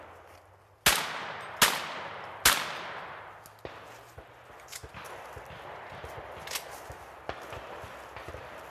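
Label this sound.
shotgun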